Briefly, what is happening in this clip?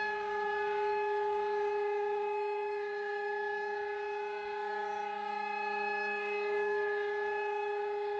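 Sentry 16V2T-B outdoor warning siren sounding a loud, steady tone on its automatic weekly timer test. The pitch holds level, with only slight swells in loudness.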